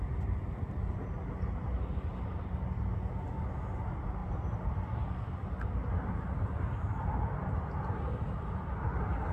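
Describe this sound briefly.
Wind buffeting the microphone: a steady low rumble that rises and falls slightly.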